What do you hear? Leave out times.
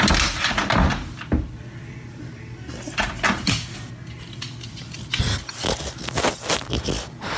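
A dog's paws and nose bumping against a phone lying on the floor at a door: a series of irregular close-up thumps and knocks.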